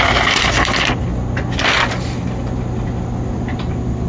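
Rustling and light clicks of a paper target and small objects being handled on a glass counter, mostly in the first second with one more short rustle about two seconds in, over a steady low hum.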